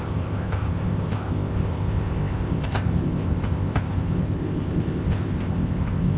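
Minivan engine idling steadily under its open bonnet, a low even hum, with a few light clicks from tools now and then.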